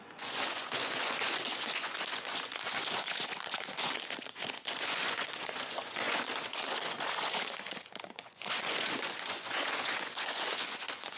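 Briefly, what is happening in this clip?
Thin plastic shopping bag and snack packets rustling and crinkling as they are unpacked by hand.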